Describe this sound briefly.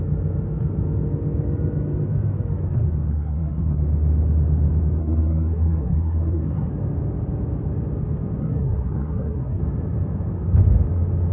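Car driving, heard from inside the cabin: a steady low hum of engine and tyre noise.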